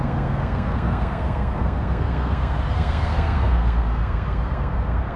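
Road traffic noise from cars and trucks passing on a wide multi-lane road: a steady rumble that swells about three and a half seconds in as a vehicle goes by.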